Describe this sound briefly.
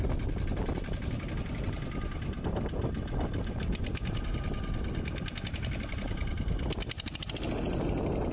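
Small fishing boat's outboard motor running steadily at low speed.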